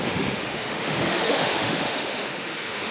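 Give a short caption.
Sea surf breaking and washing against a rocky shore, with wind buffeting the microphone.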